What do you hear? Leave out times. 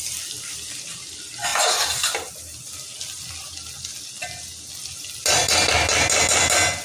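A metal utensil clatters and scrapes against an aluminium pot while capsicum and potato curry is stirred.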